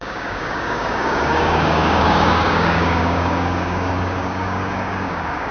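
A toy remote-control excavator's small electric motors and plastic gears whir steadily with a low hum as the arm and upper body move. The sound starts abruptly, grows louder toward the middle, then eases slightly.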